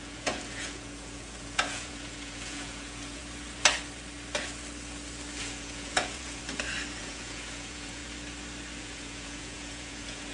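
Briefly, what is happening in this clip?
Metal spoon stirring ground beef and vegetables in a stainless steel frying pan, with irregular clinks and scrapes against the pan over a steady sizzle.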